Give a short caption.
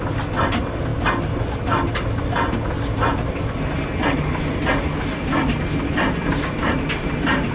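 Ruston Hornsby stationary diesel engine running slowly and steadily.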